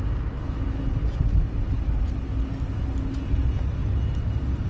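Steady low outdoor rumble with a faint hum in the middle and a few faint clicks.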